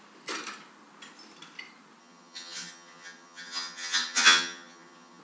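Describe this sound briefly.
Footsteps and a rake knocking and scraping over loose broken boards and plaster debris on a floor.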